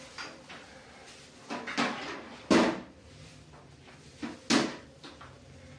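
A few sharp knocks and clatters in a small room, the loudest about two and a half seconds in and another about four and a half seconds in.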